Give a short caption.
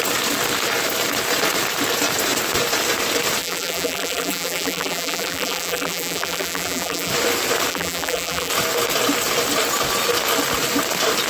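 Light rain pattering, with scattered drops dripping from a rock overhang, faint and steady.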